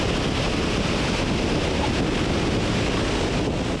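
Wind rushing over a wing-mounted camera's microphone as a Piper Tomahawk rolls along the runway, a steady noisy rush with engine and airframe rumble underneath. It begins to fade right at the end.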